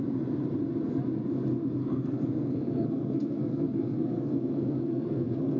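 Boeing 767-200 cabin noise heard from a window seat by the wing during the descent to land: a steady low rumble of the engines and airflow.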